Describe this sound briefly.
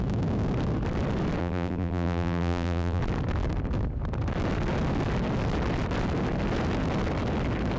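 Heavy wind noise buffeting the microphone of a camera carried in a moving vehicle, a continuous loud rush with a strong low rumble.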